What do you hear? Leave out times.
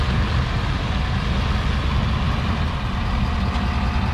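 Ford F350 Super Duty dually pickup's engine running at low speed as the truck pulls away and turns through a tight U-turn. It is a steady rumble that gets gradually quieter as the truck moves off.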